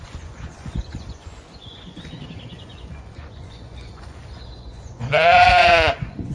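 A Zwartbles sheep bleating once, a single wavering bleat about a second long, about four and a half seconds in.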